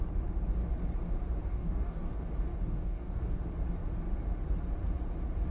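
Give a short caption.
Car cruising at steady highway speed: a continuous low rumble of engine and tyre noise.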